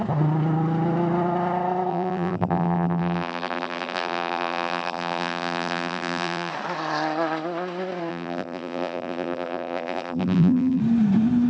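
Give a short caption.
Rally cars driven hard, one after another: their engines rev up and fall back repeatedly through gear changes and lifts off the throttle.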